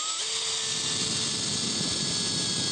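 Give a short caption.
Handheld electric drill with a twist bit drilling into a ductile iron piece clamped in a vise.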